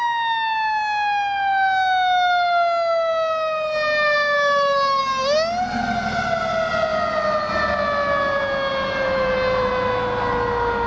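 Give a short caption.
Fire engine siren wailing as the truck responds.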